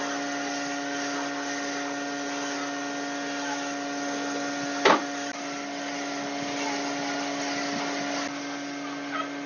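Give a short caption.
Gravity-feed air spray gun hissing as it sprays finish onto pine wood, over a steady machine hum, with a few sharp clicks.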